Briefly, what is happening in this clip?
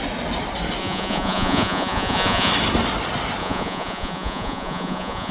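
Gusty wind rushing through palm and other trees, with wind buffeting the microphone.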